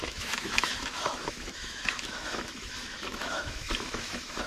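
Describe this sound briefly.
Mountain bike rolling over rocky dirt singletrack: tyres crunching on dirt and rock, with the bike rattling and knocking over bumps, many sharp clicks through a low rumble.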